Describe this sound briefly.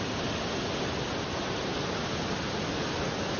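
Steady roar of heavy surf breaking over coastal rocks, an even rushing noise with no separate wave crashes standing out.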